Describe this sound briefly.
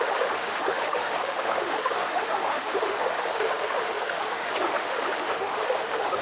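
Running water of a stream, a steady, even rush with no other sound over it.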